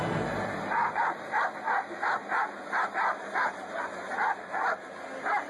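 Dog barking in quick, evenly repeated barks, about three a second, starting about half a second in.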